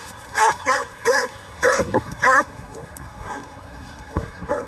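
Dog barking during play in a run of short, high yapping barks, about nine in all, loudest in the first half and fainter toward the end. A dull thump about two seconds in.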